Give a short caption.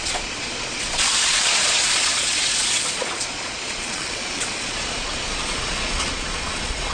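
Soy milk ladled and poured between stainless-steel pots, with clinks of metal utensils against the pots, over a steady machine hum.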